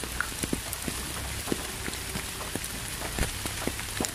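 Rain falling: a faint steady hiss with scattered small drop ticks. One louder drop lands about three and a half seconds in.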